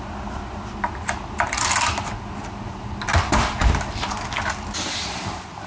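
Sleeper-train compartment door being unlocked with a key card and opened: a few small clicks and a rattle at the lock and handle, then three loud clunks of the door latch and door a little over two and a half seconds in. A steady low rumble of the train runs underneath.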